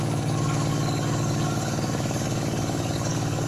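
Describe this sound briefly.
Quick G1000 two-wheel hand tractor's single-cylinder diesel engine running steadily while it drags a leveling harrow through a flooded rice paddy, fading as it moves off.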